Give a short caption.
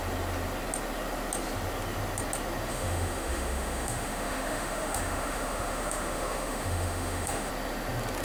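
Computer mouse clicking at irregular intervals, about ten sharp clicks including a couple of quick double clicks, over a faint steady hiss.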